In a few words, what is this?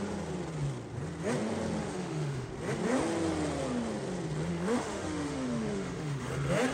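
snowmobile engine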